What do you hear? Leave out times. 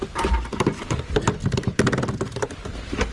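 Irregular knocks, taps and clatter on a small boat's deck as someone moves about and handles gear, with a few low thumps underneath.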